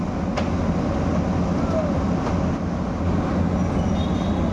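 Cat 320D excavator's diesel engine running steadily, a deep even rumble, with one sharp click about half a second in.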